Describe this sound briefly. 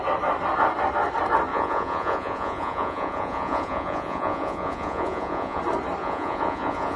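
Tinplate model train running on its metal track.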